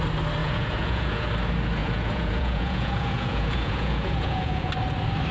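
Truck engine running and road noise heard from inside the cab while driving, with a single short knock near the end.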